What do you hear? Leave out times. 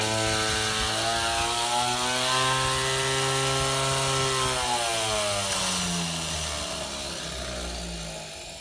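Tractor engine running.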